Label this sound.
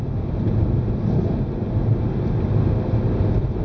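car engine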